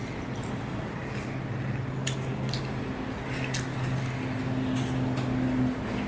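Close-up wet chewing and biting of fresh fruit pieces such as orange segments and apple, with several sharp wet mouth clicks. A steady low hum runs underneath.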